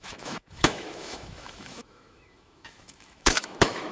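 Shotgun shots fired at geese: one report about a second in, then two more in quick succession near the end.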